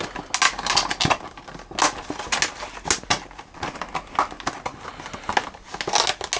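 Packaging crinkling and rustling as it is handled, in many irregular sharp crackles; the loudest comes about one and a half seconds in.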